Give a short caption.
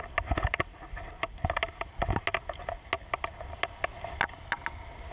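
Water splashing and lapping in the shallows as a plastic sit-on-top kayak is launched off a sandy beach, with frequent sharp, irregular splashes and knocks over a steady wash.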